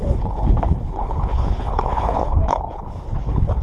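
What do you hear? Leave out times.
Ice hockey skate blades carving and scraping across outdoor rink ice as players skate, with occasional sharp clacks of sticks on the puck. A low rumble comes and goes under the scraping.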